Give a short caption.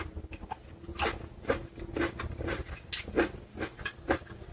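A person biting and chewing a small, hard green plum close to the microphone: irregular short crunches and mouth clicks.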